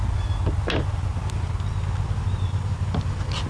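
Steady low rumble with a couple of light knocks, about a second in and about three seconds in.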